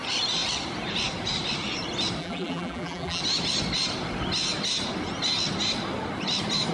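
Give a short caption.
Birds calling in quick, repeated high squawks and chirps throughout, over a steady low sound from a steam locomotive moving slowly.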